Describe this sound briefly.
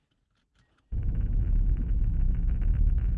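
Road and engine noise of a moving car, picked up by a dashcam inside the cabin.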